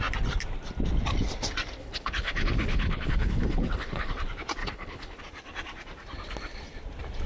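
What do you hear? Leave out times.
Dog panting.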